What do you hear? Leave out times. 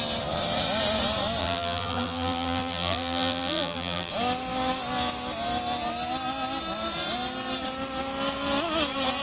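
Fuel-powered radio-controlled racing boats, their small two-stroke engines buzzing at high revs, the pitch rising and falling as they run and turn; more than one engine can be heard at once.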